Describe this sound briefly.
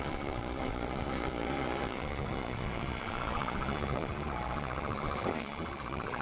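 Motorcycle engine running under way, with road and wind noise.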